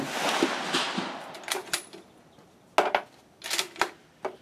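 A Springfield 1898 Krag rifle fires a .30-40 Krag round: one sharp shot at the start, ringing out and dying away over about a second and a half. It is followed by a run of short metallic clicks and clacks as the bolt is worked, the spent case coming out and a fresh round going in.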